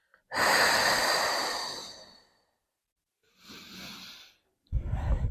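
A woman's long exhale through the mouth, loudest at the start and fading over about two seconds, then a quieter breath about three and a half seconds in, while she holds an abdominal curl-up. A short low rumble comes near the end.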